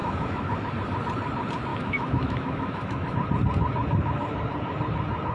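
Pedestrian crossing signal sounding a rapid run of short, high chirps, about five a second, over steady city street noise.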